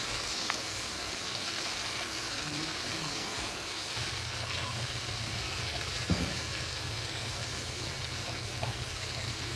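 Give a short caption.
Breaded chicken pieces deep-frying in hot oil in a karahi: a steady crackling sizzle.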